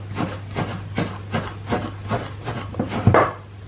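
Spatula stirring coarse bath salt in a glass measuring jug: quick, even strokes of salt crystals scraping against the glass, about two or three a second, with one louder stroke a little after three seconds in. The salt is being worked over to break up the clumps where the essential oil has dropped.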